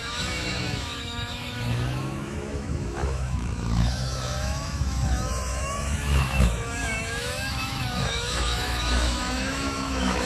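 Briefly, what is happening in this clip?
Radio-controlled helicopter flying aerobatics, its rotor and motor whine rising and falling in pitch again and again as it swoops, flips and passes close.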